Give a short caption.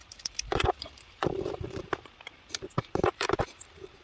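Sharp plastic clicks and light knocks from handling a small plastic action figure, moving its limbs and joints, in several short clusters with soft rustling between.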